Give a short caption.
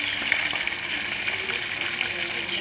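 Whole fish frying in oil in a wok on a portable gas stove: a steady sizzle.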